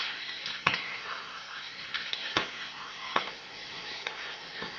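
A utensil scraping and clicking against a glass baking dish as a thick melted-candy mixture is stirred. It is faint and irregular, with a few sharp clicks.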